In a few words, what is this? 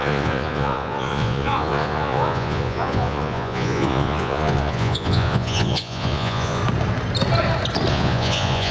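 buzzer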